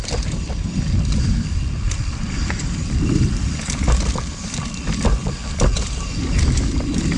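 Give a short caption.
Mountain bike ridden fast along a dirt singletrack trail: a fluctuating low rumble of wind on the microphone and tyres on the ground, with scattered sharp clicks and rattles from the bike.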